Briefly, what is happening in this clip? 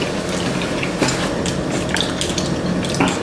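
Mouth sounds of eating noodles: scattered soft smacks and clicks as strands of noodles are drawn into the mouth and chewed.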